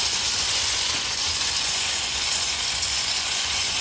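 Corn tortillas sizzling steadily on a hot flat-top griddle, frying in beef tallow and the grease skimmed from the birria consommé.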